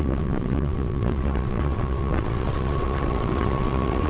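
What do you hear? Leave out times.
Go-kart engine running at racing speed, heard from on board with wind buffeting the microphone.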